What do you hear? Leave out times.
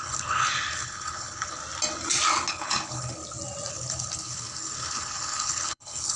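A spatula stirring and scraping chunks of goat head and mutton through thick masala in a pan, with irregular scrapes over a steady sizzle of the food frying.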